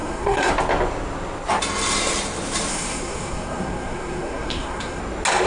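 Cookware handling as dry roasted beaten-rice flakes are moved from a nonstick pan. There are a few knocks of a spatula against the pan, a dry rustle of the flakes sliding for a second or so, and a loud pair of clanks of the pan near the end.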